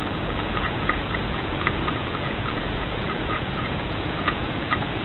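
A few light, scattered clicks and taps of steel parts of a Lee universal decapping die being handled and fitted together, as the decapping rod is worked into the die body, over a steady faint hiss.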